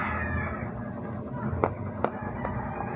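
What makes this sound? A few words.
animal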